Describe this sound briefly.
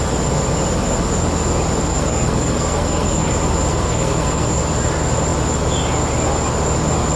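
Crickets chirping in a continuous high-pitched chorus, a steady unbroken trill.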